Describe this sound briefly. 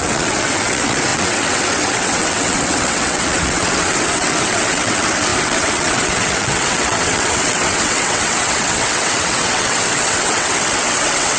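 Muddy floodwater rushing and churning down a street in a storm: a steady, unbroken rushing.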